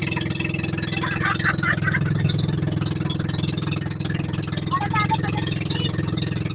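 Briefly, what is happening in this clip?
Engine of a motorized outrigger boat (bangka) running steadily under way, a constant low drone that does not change in speed.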